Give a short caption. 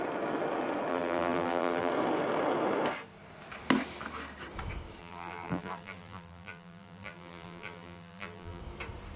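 A click.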